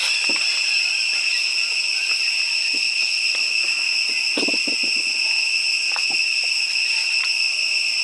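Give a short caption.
Steady, high-pitched drone of insects calling, unbroken throughout.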